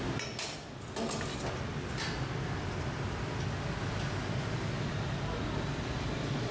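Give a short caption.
Steady low hum of background noise.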